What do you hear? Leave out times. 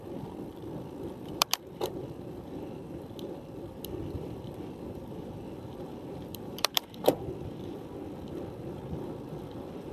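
Bicycle riding noise picked up by a camera zip-tied to the handlebars: a low rumble of tyres on asphalt with sharp clicks and knocks now and then.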